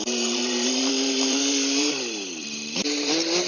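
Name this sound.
tractor engine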